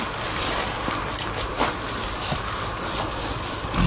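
Footsteps and light rustling in grass while walking: a scattered series of short, soft steps over a faint steady background.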